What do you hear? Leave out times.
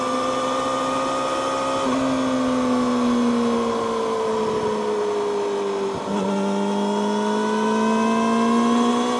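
Yamaha YZF-R6 inline-four running through an Akrapovic megaphone slip-on exhaust while riding. The engine note rises and falls with the throttle, with a few sudden steps in pitch at the gear changes.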